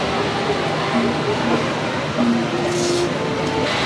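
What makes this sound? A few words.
steam whistle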